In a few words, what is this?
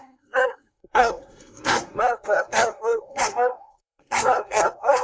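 dog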